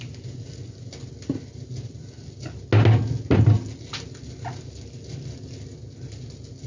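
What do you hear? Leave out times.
Silicone spatula stirring wet glutinous rice, water and brown sugar in a glass bowl until the sugar dissolves: a soft, steady wet scraping with small ticks.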